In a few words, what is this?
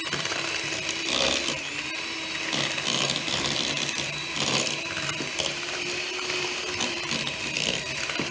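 hand mixer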